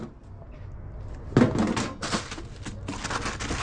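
A sheet of paper rustling and crinkling as it is handled and folded, in a run of scratchy bursts beginning about one and a half seconds in.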